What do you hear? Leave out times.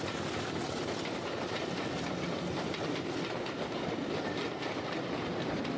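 Model railway locomotives running along the layout track, with a steady motor hum and the clatter of wheels over rail joints.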